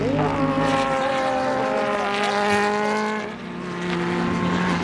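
Super GT race cars' engines at high revs as the cars go through a corner. Several engine notes overlap, dipping and rising in pitch.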